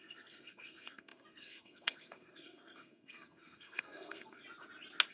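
Two sharp knocks of a bricklayer's hammer striking brick, about three seconds apart, as bricks are trimmed and set in a wall. Small birds chirp steadily throughout.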